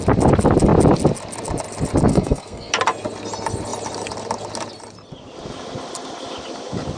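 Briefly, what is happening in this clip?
Hand ratchet clicking in quick runs as spark plugs are screwed in and tightened, with occasional metal clinks of the socket and extension against the engine. The sound comes in several separate bursts.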